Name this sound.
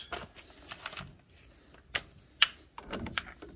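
impact wrench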